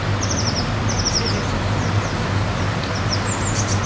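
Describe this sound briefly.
A small songbird singing.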